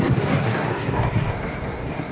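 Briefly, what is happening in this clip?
Water gushing and splashing into a pond filter chamber as the pond pump is started on a test run; the rush starts suddenly and eases off gradually.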